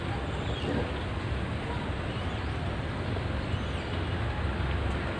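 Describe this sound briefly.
Steady outdoor background hiss with a few faint, short high chirps of birds.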